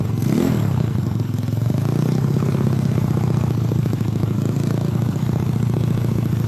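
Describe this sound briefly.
Yamaha Mio bore-up scooter's single-cylinder four-stroke engine running through a DSM aftermarket racing silencer.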